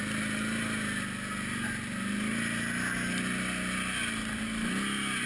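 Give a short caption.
Quad bike engine being ridden through mud, its revs rising and falling again and again.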